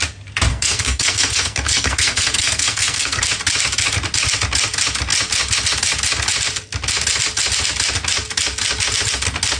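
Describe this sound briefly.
1958 Adler Special manual typewriter being typed on quickly.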